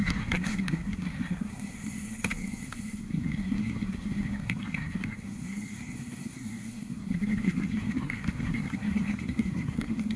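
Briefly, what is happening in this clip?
Scuba regulator breathing underwater.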